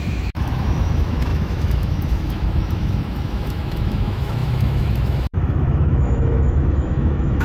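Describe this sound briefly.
Steady roadside traffic, with scattered sharp clinks of aluminium woks, lids and utensils being handled.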